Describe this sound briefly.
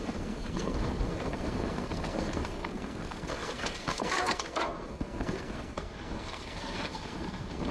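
Calibre Triple B mountain bike ridden fast down a dirt trail: a steady rumble of tyres on dirt with the bike rattling over the bumps, and several sharp knocks.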